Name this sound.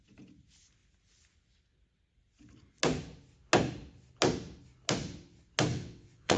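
wrench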